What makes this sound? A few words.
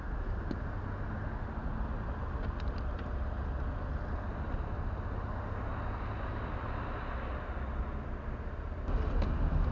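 vehicle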